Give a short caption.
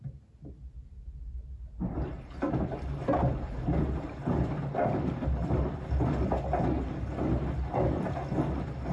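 Siemens front-loading washing machine in its wash phase: the drum tumbles a pillow through soapy water, with irregular sloshing and splashing over a steady low hum.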